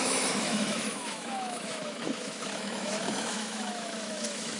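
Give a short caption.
Volkswagen Passat B6 2.0 TDI diesel engine, chip-tuned to 170 hp, running as the four-wheel-drive saloon is driven along a muddy track. Its revs rise and fall.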